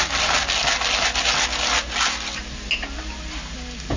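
Crumbled turkey sausage, celery and onion sizzling in a stainless steel skillet, with a run of short scratchy strokes over the first two seconds or so. After about three seconds the strokes stop, a single click sounds, and a quieter sizzle goes on.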